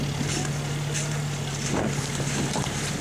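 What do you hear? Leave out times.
A vehicle engine runs steadily with a low hum, while a shovel scrapes and crunches through slush and broken ice in open water.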